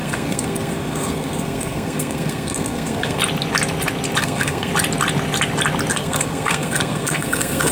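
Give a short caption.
A small puppy's mouth noises at its food and water bowls.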